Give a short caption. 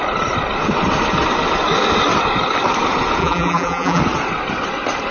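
A 1/8-scale RC Ford truck runs while it pushes snow with its front plow blade. The engine-like running sound is steady.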